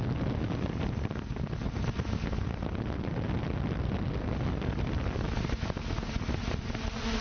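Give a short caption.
Motor hum of a radio-controlled FPV aircraft, picked up by its onboard camera, buried in heavy wind rush over the microphone.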